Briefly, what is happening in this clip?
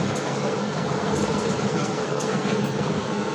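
Steady whirring hum of a fan, even and unchanging, with a few faint clicks now and then.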